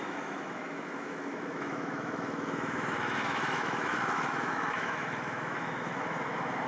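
Steady hum of a distant engine under a wash of outdoor noise, swelling slightly in the middle, with a couple of small sharp clicks about four and four and a half seconds in.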